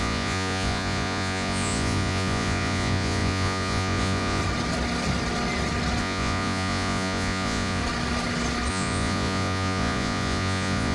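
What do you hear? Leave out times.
Belt-driven lathe running steadily, spinning a turned wooden charpai leg: a steady motor hum with a constant higher whine.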